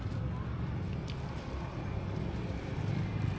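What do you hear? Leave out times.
Road traffic.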